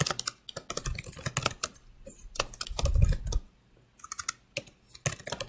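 Rapid typing on a computer keyboard, key clicks coming in quick runs with a short pause a little past halfway. A dull low thump sounds about halfway through.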